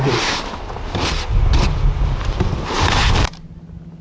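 Snow brush sweeping snow off a car's side window in a run of quick scraping strokes, the last and loudest about three seconds in, cut off suddenly about half a second later.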